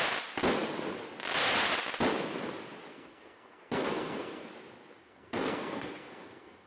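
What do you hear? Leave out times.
A 19-shot, 1.2-inch firework cake firing its shots.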